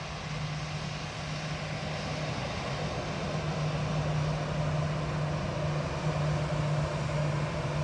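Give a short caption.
Airbus A320's twin CFM56-5B turbofans running at taxi power as the jet rolls past.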